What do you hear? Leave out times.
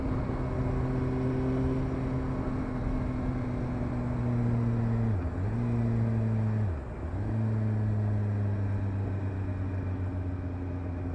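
Suzuki GSR750's inline-four engine running through a Fuel stainless slip-on exhaust with its dB-killer in, heard from on the moving bike. The engine note is steady.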